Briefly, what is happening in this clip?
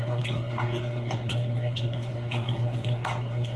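Small wet clicks and crackles of raw cabbage leaves being handled and eaten.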